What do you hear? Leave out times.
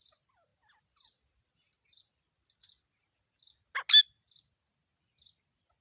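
Grey francolin calling.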